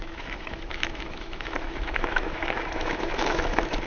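RadMission 1 electric bike climbing under full throttle: tyres crunching and crackling over loose gravel in a stream of small clicks, with a faint steady hum from the rear hub motor through the first few seconds and a low wind rumble.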